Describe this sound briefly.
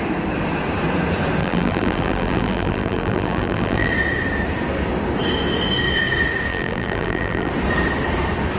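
Budapest Metro Line 1 train pulling out and running off into the tunnel: a steady rumble of wheels on rails.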